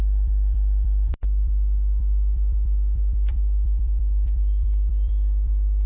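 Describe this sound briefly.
Steady low electrical hum with a stack of evenly spaced overtones.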